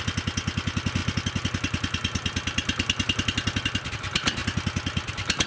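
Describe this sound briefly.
Motorized towing sled (motor-dog) engine being started.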